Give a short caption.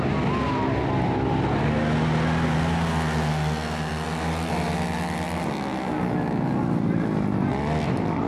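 Several racing quads' engines revving through the gears, their pitch repeatedly winding up and dropping back as the quads accelerate down the straights and slow for the turns, with more than one machine heard at once.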